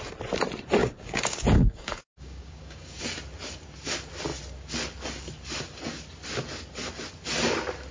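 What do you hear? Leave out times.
Fluffy pink slime kneaded and pressed by hand, giving irregular squishes and small pops.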